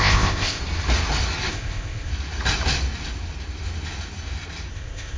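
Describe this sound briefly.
Freight train of container flat wagons rolling past, wheels clacking over the rail joints.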